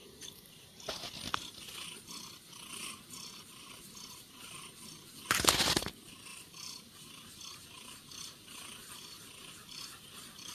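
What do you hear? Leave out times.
A domestic cat purring softly and steadily while being stroked.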